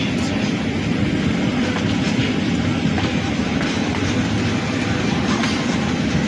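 Steady low rumbling cabin noise inside a parked airliner during boarding, with a faint click now and then.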